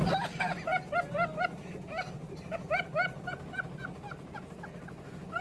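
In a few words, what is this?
calls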